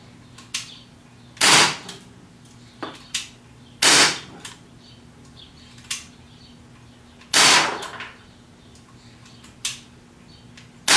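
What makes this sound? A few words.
BB pistol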